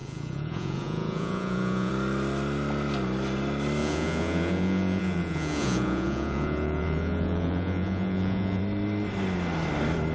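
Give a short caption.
Motorcycle engine heard from the rider's seat, accelerating through the gears: the pitch climbs and drops back at each of three gear changes.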